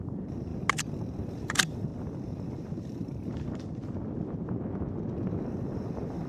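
Mountain bike rolling down a dirt forest trail: a steady low rumble of tyres and wind on the microphone, with two sharp clacks from the bike about one and two seconds in.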